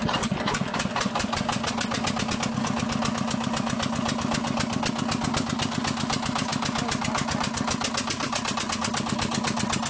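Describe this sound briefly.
A 24 hp pump engine driving an 8-inch water pump runs steadily with a rapid, even firing beat, having just been hand-cranked into life.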